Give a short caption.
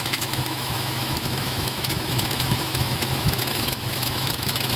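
Udon noodles and cabbage sizzling in a hot frying pan, with many small crackles over a steady low hum.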